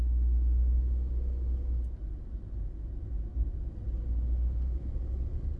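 A car driving along a road: a steady, low rumble of engine and road noise.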